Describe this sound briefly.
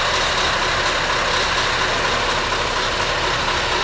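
Diesel engine of a Scania crane truck running steadily, powering the crane.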